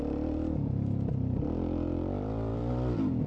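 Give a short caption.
Dual-sport motorcycle being ridden away, its engine running throughout and rising and falling in pitch again and again as it speeds up and eases off.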